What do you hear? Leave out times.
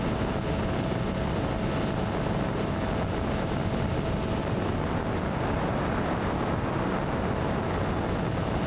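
Single-engine light aircraft's propeller engine running steadily in the take-off climb, with heavy wind rush over the exposed wing-mounted camera. The engine note holds constant throughout.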